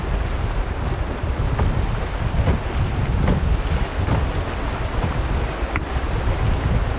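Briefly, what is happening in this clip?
Fast glacial river water rushing and splashing around a canoe running riffles, with wind buffeting the microphone.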